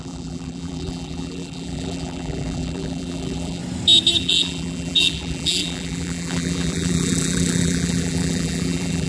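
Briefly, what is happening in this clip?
Motor vehicle engine running.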